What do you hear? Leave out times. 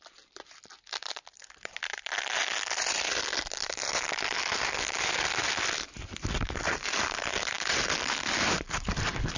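Hook-and-loop (Velcro) strips being pulled apart, a loud, crunchy crackling rip that runs almost without a break.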